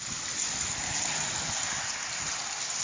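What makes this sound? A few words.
fountain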